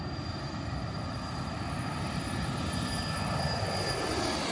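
Twin-engine aircraft taking off and climbing out past the microphone: a steady engine noise with a high whine that grows louder, the whine dropping in pitch near the end as the plane passes.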